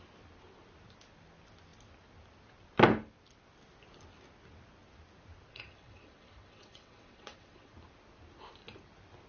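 Close-miked eating by hand: faint wet smacks and clicks of fingers working fufu through slimy ogbono soup and of chewing, with one loud, short thump about two and a half seconds in.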